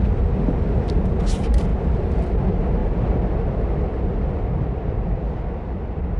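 Steady rumble and rattle of a subway car running on the tracks, heard from inside the car, with a few brief high-pitched hisses between one and two and a half seconds in.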